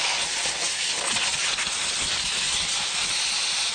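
Compressed-air blow gun hissing steadily as it blasts concrete dust and sand out of an angle grinder's gear head.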